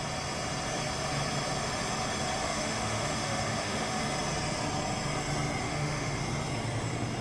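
Machinery running steadily in a machine shop: a low hum and a higher whine over a broad even hiss.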